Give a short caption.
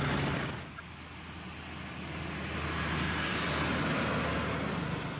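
Heavy diesel self-loader trucks running as they pass close.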